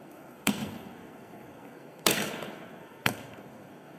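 Volleyball struck and bouncing on a wooden gym floor: four sharp smacks, the second the loudest, each echoing in the gym.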